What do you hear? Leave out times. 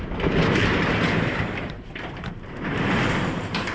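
Metal roll-up door of a storage unit being pulled down, rattling along its tracks with sharp clanks.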